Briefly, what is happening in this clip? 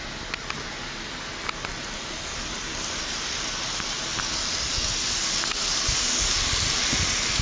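Tomix N-gauge 583-series model train running on its track.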